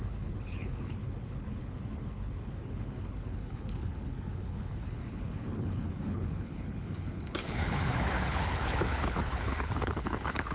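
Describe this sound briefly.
Car cabin noise while driving at speed: a steady low rumble of tyres and engine.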